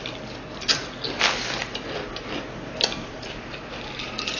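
Potato chips being bitten and chewed, with a few sharp crunches scattered through the moment.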